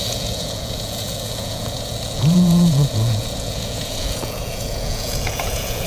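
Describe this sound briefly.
Sausages and meat sizzling on a portable gas grill, a steady hiss.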